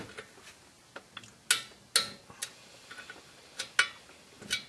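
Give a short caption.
Irregular sharp metallic clicks and knocks of a wrench and bit socket working the bolts of a BMW E46 clutch pressure plate as they are tightened to spec.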